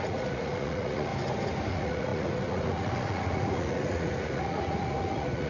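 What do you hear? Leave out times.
A level-crossing warning signal sounds throughout, alternating high and low tones.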